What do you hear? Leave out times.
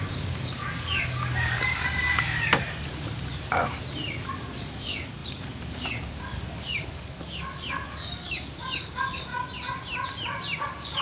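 Chickens clucking, with short high chirps repeating through much of the time and a few small clicks.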